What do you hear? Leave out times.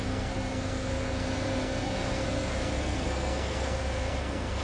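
Heavy diesel engines of a dump truck and a CAT AP655F asphalt paver running steadily as the truck's dump box tilts up to feed asphalt into the paver, a deep continuous rumble.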